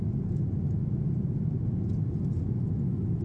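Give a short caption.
Steady low rumble of cabin noise inside a Boeing 787-10 airliner at cruise. A few faint ticks sound over it.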